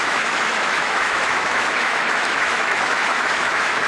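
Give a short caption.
An audience applauding steadily in a hall as a diploma is handed over.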